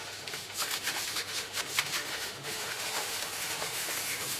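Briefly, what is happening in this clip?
Wire balloon whisk beating a thin egg-yolk, sugar and milk mixture in a stainless-steel bowl: the liquid sloshes while the tines click and scrape quickly and unevenly against the steel.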